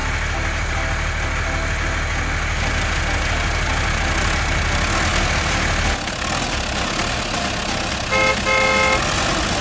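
Engine sound of a heavy vehicle running with a steady low drone that drops off about six seconds in, then two short horn toots, the second a little longer.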